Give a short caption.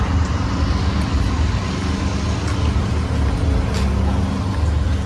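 Steady low rumble of motor vehicles, like road traffic.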